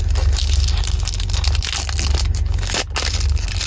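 Foil trading-card booster pack being torn open and crinkled by hand: a run of crackling rips, with a sharp snap at the end as the wrapper comes apart. Underneath is the steady low hum of the truck's engine idling.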